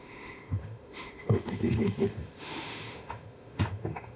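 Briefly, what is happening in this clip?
A cardboard box with paper slips inside being handled and shaken.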